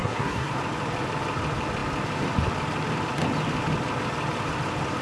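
Steady running noise of a vehicle moving slowly along a gravel road, an even hiss with a low hum beneath.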